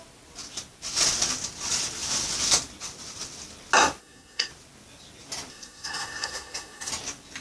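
Kitchen handling sounds: soft rustling, a single sharp clink about halfway through, then light scraping and tapping of a wooden spoon stirring pasta in a skillet.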